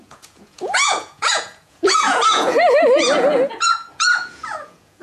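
Puppies yelping and whining: two short high yelps about a second in, then nearly two seconds of overlapping wavering whines and yelps, and two more yelps near the end. Taken by the owner as a sign they are still hungry.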